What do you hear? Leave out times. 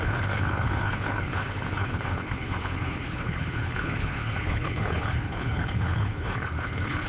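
Quad-bike (ATV) engine running steadily as it is ridden, heard from a helmet-mounted camera.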